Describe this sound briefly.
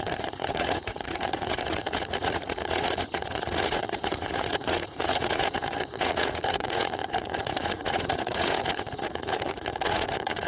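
Mountain bike rolling down a rough concrete and gravel road, heard through a handlebar-mounted camera that picks up the frame's vibration as a loud, steady buzzing rattle with a dense clatter of small knocks from the bumps.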